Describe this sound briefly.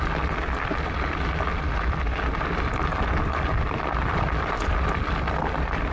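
Fatbike tyres rolling over a gravel track: a steady crunching hiss with scattered small stone clicks, over a low rumble of wind on the handlebar-mounted camera's microphone.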